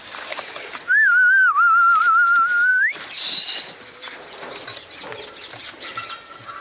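A person whistling one wavering note for about two seconds that glides upward at the end, followed by a short hiss.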